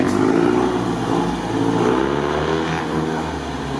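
Lifted, rebuilt GAZ-63 truck's engine running under throttle as the truck pulls away, revs rising and falling.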